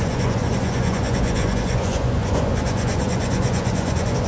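Coloured pencil shading and blending on watercolour-painted paper: a steady scratching of the pencil lead as it colours in.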